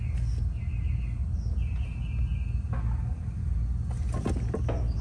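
Outdoor background of a steady low hum with short, trilled bird chirps, then a few sharp clicks near the end, the last one loudest, from handling the meter's test leads and clips.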